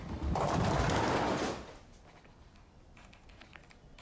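A bowling ball rolling down the lane and striking the pins about half a second in, the pins crashing and clattering loudly for about a second before dying away.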